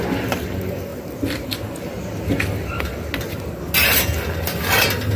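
Metal tongs clicking and scraping on a steel comal as a tlayuda is folded and turned, with light scattered clicks and two louder scrapes, about four and five seconds in.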